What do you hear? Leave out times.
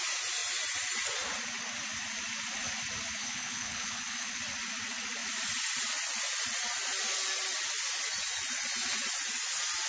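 Compressed air hissing steadily from the robot's pneumatic hoses and valves.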